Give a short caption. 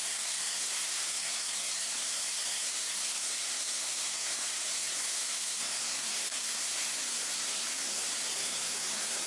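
Steady rushing outdoor noise, even and unbroken.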